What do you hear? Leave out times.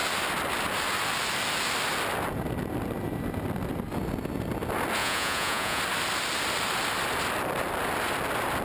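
Loud wind rush over the onboard camera of a foam radio-controlled FPV plane in flight, mixed with the run of its electric motor and propeller.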